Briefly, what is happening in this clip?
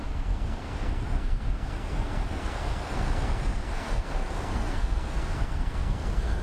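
Strong wind buffeting the microphone as a rough, continuous low rumble, over the steady wash of surf breaking on the shore below.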